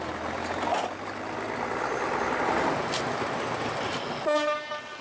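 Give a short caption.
Small diesel shunting locomotive (locotracteur) running and moving past close by, its engine loud and steady with the noise of wheels on rail.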